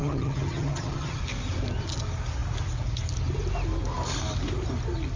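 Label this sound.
dove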